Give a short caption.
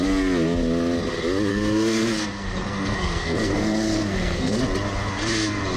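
Yamaha YZ250 two-stroke dirt bike engine revving up and down over and over as the rider opens and closes the throttle.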